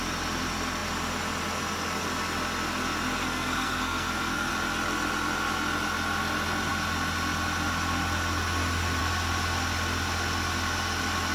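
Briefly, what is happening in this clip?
Dual-action orbital polisher with a green foam pad running on car paint, machine-polishing with cutting compound.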